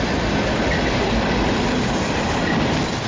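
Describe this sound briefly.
Freight cars of a mixed manifest train rolling past: a steady, loud rumble of steel wheels on rail with clickety-clack over the joints, and a few brief wheel squeals.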